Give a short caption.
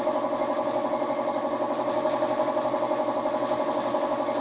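A motor-driven machine running at a constant speed, giving a steady hum with one strong mid-pitched tone and overtones that never changes.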